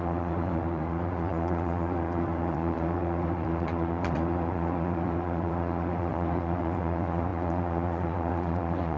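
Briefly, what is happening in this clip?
Steady cabin noise inside a Boeing 737-800 in flight: the rush of airflow and the hum of its CFM56-7B engines.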